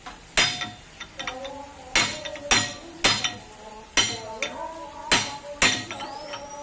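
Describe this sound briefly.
Hand hammer striking the steel rotor shaft of a sand-crushing hammer mill, driving it through the hammer blades.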